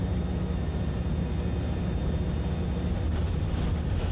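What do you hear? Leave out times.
MAN 18.240LF bus's six-cylinder diesel engine running with a steady drone, heard from inside the passenger saloon.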